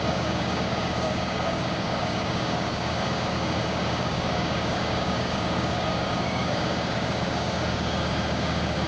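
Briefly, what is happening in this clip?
A vehicle engine idling steadily.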